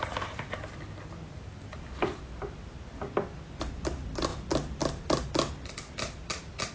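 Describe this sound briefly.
Taps and scratches from handling hair-dye packaging: a cardboard dye box and a plastic developer bottle.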